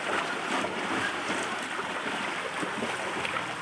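Several people running and wading through ankle-deep floodwater, a continuous wash of splashing and sloshing.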